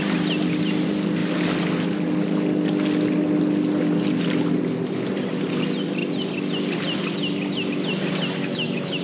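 A steady low motor hum with a light wash of wind and water. Over it a bird gives quick runs of short falling notes, about four a second: briefly at the start and again for about three seconds past the middle.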